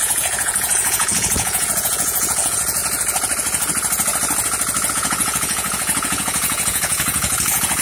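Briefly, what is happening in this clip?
Mini tractor's engine running steadily while pulling a plough through the soil.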